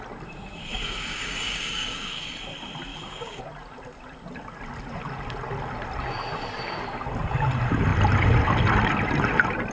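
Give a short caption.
Scuba diver breathing through a regulator underwater.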